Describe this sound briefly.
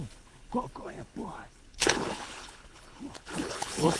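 Men's voices in short low mutterings and exclamations while a hooked fish is brought to the bank.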